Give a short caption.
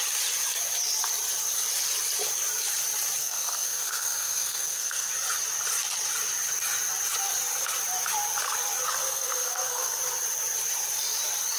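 Steady high-pitched insect drone, with scattered faint clicks and a few short chirps.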